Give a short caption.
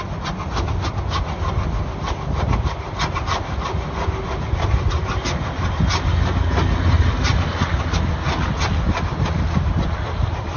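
Plastic scraper scratching in quick, short, repeated strokes across a stainless steel sheet, peeling off sun-baked protective film.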